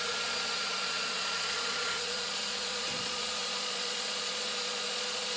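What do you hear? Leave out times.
Electric angle grinder running steadily and grinding metal: a constant motor whine over a harsh grinding hiss.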